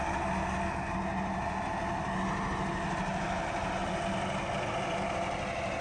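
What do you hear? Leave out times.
Onewheel electric board's hub motor whining as it rides, several pitches gliding up and down together with speed, over a steady rush of rolling noise.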